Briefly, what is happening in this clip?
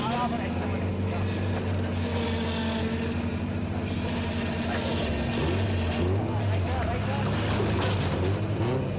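A 4x4 engine idling steadily.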